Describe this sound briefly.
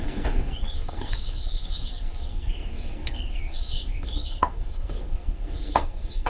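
A small bird chirping over and over in short high notes, with a few sharp metallic clicks and knocks as a magnetic-base dial indicator is handled and set on the lathe bed.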